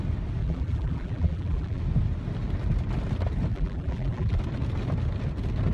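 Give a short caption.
Car driving on a flooded street, heard from inside the cabin: a steady low rumble of engine and road with a steady hiss over it.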